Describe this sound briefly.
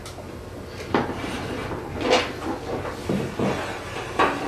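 Irregular knocks, clicks and rustling as hands work plugs and cables down in an equipment rack, about seven handling noises.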